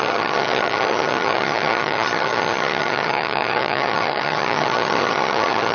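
American Pacemaker 27" x 240" engine lathe running with its power feed engaged: a steady mechanical drone with a faint high gear whine.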